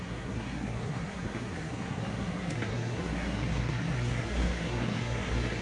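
Steady road traffic noise, with a low engine rumble that grows louder about halfway through.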